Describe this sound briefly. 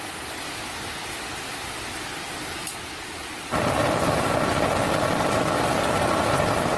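Heavy rain falling, a steady hiss.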